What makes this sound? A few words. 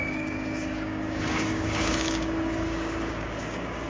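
bus engine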